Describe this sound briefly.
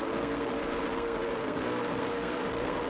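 Honda CR250 two-stroke dirt bike engine running hard at a steady pitch, heard close up from the bike.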